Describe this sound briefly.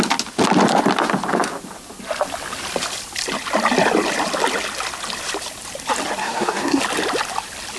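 Canoe paddle strokes.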